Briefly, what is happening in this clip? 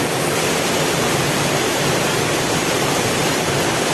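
Waterfall and the rocky stream below it rushing over boulders: a loud, steady rush of water.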